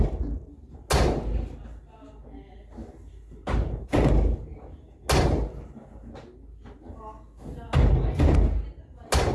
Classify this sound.
Sound effects > Objects / House appliances